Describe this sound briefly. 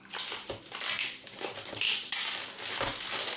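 Plastic packaging crinkling and rustling in uneven surges as a laptop power brick and its cable are unwrapped by hand, with a few sharp handling clicks.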